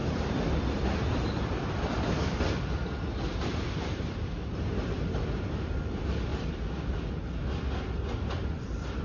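New York City subway train running on the steel track of a bridge deck: a heavy, loud rumble with wheels clicking over rail joints, slowly fading as the train pulls away.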